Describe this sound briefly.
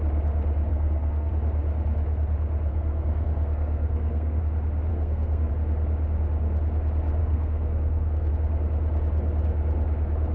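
Cessna 152's four-cylinder Lycoming engine and propeller running at a steady, unchanging speed, heard loud from inside the cabin as a deep, steady drone.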